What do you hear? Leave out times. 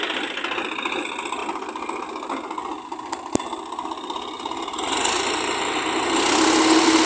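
Swaraj 960 FE tractor's three-cylinder diesel engine running under load as it drives a rear-mounted rotavator through grass and soil.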